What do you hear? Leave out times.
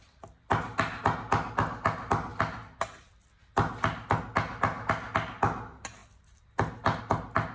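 Cleaver chopping raw beef into mince on a wooden cutting board.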